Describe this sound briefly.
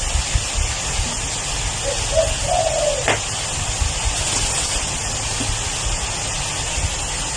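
Fish pieces and chili paste simmering in water in a wok with a steady sizzling bubble, and a spatula stirring, knocking against the pan a few times.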